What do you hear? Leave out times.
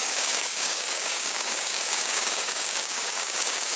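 Steady rain falling, an even continuous hiss.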